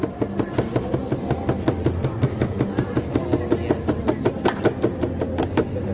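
Aerosol spray-paint can being shaken hard, its mixing ball rattling in a fast, even run of sharp clacks, about five a second.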